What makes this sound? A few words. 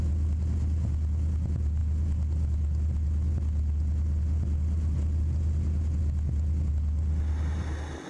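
van exhaust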